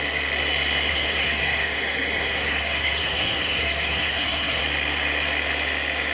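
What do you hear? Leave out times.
Electric polisher fitted with a sandpaper disc, running steadily as it wet-sands a yellowed plastic headlight lens.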